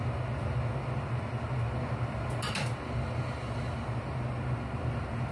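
Kitchen range hood fan running with a steady hum, and a short sharp clatter about two and a half seconds in.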